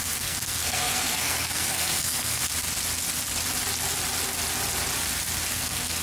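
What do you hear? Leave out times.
Ground-beef smash burger searing on a hot griddle pan with a steady sizzle as a spatula presses the patty flat.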